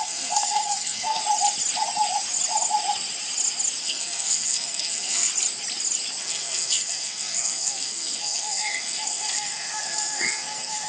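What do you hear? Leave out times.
A steady, high-pitched insect drone.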